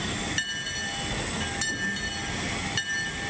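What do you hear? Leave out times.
Steam locomotive moving slowly, heard from inside its cab.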